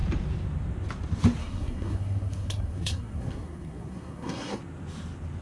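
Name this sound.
cardboard box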